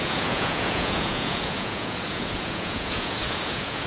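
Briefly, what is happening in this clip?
Whitewater rapids rushing hard around a kayak, heard up close from the boat.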